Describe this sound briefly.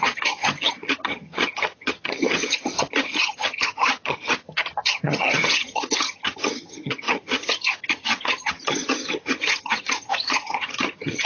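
Close-miked mukbang eating: a person chewing and biting into a meal of honey-glazed chicken drumsticks with olives and rice.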